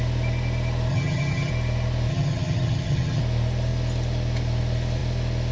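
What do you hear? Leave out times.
Honda Civic Type R FK8's 2.0-litre turbocharged four-cylinder on its stock exhaust: a few clicks.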